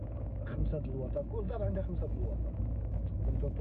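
Steady low rumble of a car driving, heard inside the cabin, with a voice talking over it.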